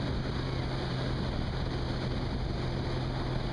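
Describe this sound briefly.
Sea-Doo personal watercraft engine running at a steady cruise, around 4,800 rpm, with wind buffeting the microphone and water rushing under the hull. There is one short click late on.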